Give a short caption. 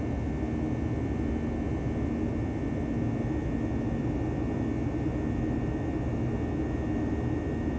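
Inside the cabin of a Boeing 737-800 in its climb after takeoff: the steady sound of its CFM56-7B turbofan engines and the airflow past the fuselage. It carries a steady low hum and a thin high whine.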